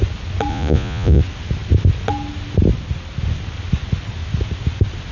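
Irregular low thumps and rumble on the phone's microphone. Twice, a short sharp click followed by a brief two-note tone, the second note lower and longer.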